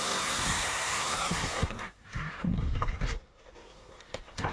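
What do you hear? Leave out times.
Husqvarna 542i XP battery chainsaw revved in three bursts, motor whine and chain together, its pitch sagging within each burst as the chain bites into small spruce stems.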